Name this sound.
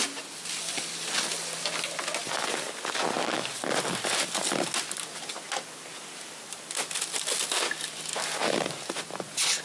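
footsteps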